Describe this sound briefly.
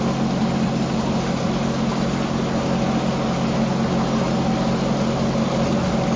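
EF63 electric locomotive moving slowly.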